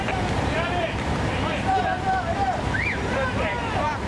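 Voices calling out at a fire scene over a steady, low engine rumble.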